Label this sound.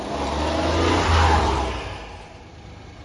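car engine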